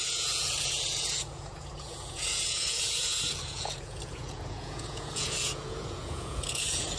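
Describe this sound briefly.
Small 8-inch hand rake scraping wet leaf muck across pavement to clear a storm drain.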